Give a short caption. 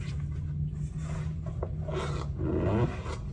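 Rubber boots being handled, pulled on and set down on a concrete floor: scuffing and rubbing of rubber, with a scattering of knocks, over a steady low hum in the background.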